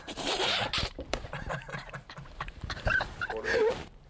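Men laughing: a breathy, wheezing burst of laughter in the first second, then scattered short bursts and pitched giggles near the end.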